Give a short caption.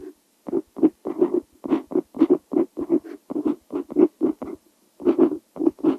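Steel nib of a Parker Jotter fountain pen scratching across paper, writing Korean characters in quick short strokes, the strokes coming in clusters with brief pauses between words.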